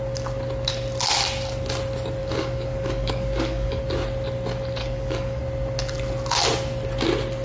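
Close-miked eating: two loud crunching bites into a crisp fried piece, about a second in and again around six seconds in, with quieter chewing and mouth clicks between. A steady faint hum runs underneath.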